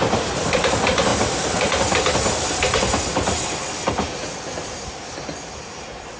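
Express train passing close by: a steady rush of wheels and air, with a high hiss, and many sharp clacks as the wheels cross rail joints. The clacks stop after the last car goes by, about four seconds in, and the sound then fades as the train draws away.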